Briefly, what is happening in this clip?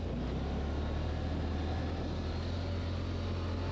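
Polaris ATV engine running while riding off-road, its pitch rising and falling repeatedly as the throttle opens and closes.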